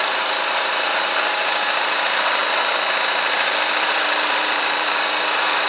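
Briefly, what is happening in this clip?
Milling machine running a 2-inch face mill across the top of an aluminium diesel piston: a steady cutting noise over the hum of the VFD-driven spindle motor.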